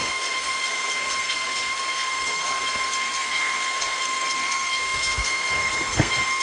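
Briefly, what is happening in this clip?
A steady high-pitched whine over a faint hiss.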